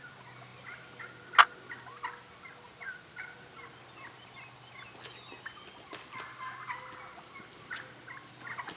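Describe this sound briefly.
Turkey yelping.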